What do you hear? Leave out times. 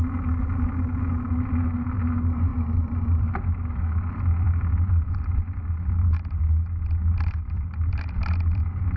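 Wind rushing over a mountain bike camera's microphone as the bike rolls along, heavy and rumbling.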